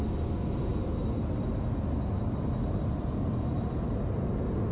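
Steady low rumble inside the cockpit of a Tupolev Tu-160 bomber in flight, engine and airflow noise, with a faint steady whine over it.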